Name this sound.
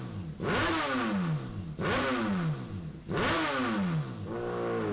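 motorcycle exhaust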